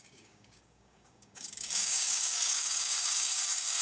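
Conventional trolling reel buzzing steadily as line is pulled off the spool against its drag and clicker, starting about one and a half seconds in.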